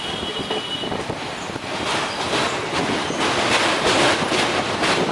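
Wheels of a moving passenger train running over the rails, heard from the coach's open door, with a dense rapid clatter. About one and a half seconds in it grows louder as the train rolls onto a steel girder bridge.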